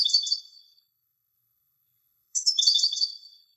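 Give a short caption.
European goldfinch singing.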